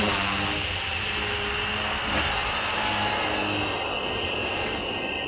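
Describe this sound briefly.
Radio-controlled model helicopter flying overhead: a steady high rotor whine that shifts in pitch a couple of times as it passes and manoeuvres.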